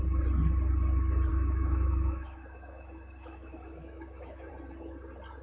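Steady low electrical hum and faint hiss of a narration microphone, with no other sound. The low hum drops away sharply a little over two seconds in, leaving only a quieter hiss and a faint steady tone.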